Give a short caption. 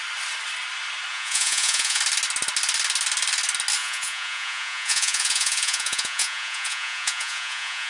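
A red-hot steel bar being bent with tongs around a round steel mandrel, chattering and scraping against the mandrel and the steel table in two bursts of rapid rattling, over a steady hiss.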